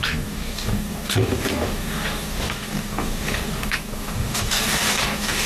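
Paper towel rustling as it is laid over a paper plate and pressed and smoothed down by hand, with scattered light clicks and one thump about one and a half seconds in.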